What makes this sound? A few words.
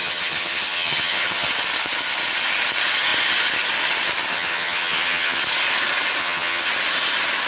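frying batter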